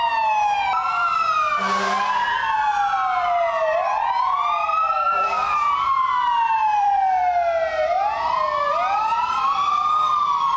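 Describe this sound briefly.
Fire apparatus sirens wailing.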